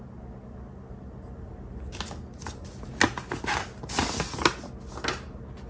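Kraft paper envelope being handled and opened and a printed card slid out of it: a run of crisp paper rustles, scrapes and a few sharp taps starting about two seconds in and lasting about three seconds, over a low steady hum.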